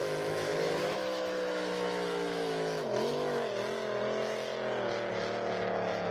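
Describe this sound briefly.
Racing drag boat engines running flat out, a loud, steady high-revving drone.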